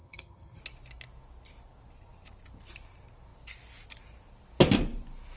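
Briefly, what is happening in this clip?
Handling of a metal Allen key and the paintball marker's aluminium frame: scattered faint small clicks.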